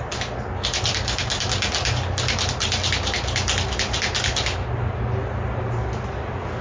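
Handling noise from a gloved hand working at the table: a rapid run of crackling clicks that stops abruptly about five seconds in.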